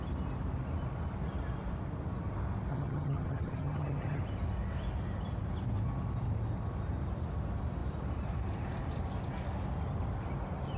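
Outdoor background noise: a steady low rumble with faint, scattered higher sounds and no distinct event.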